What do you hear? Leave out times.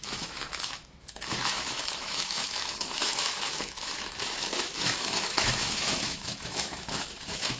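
Clear plastic packaging crinkling as bags of diamond painting drills are handled and pulled from their cellophane wrapper. The crinkling is continuous, with a few short pauses.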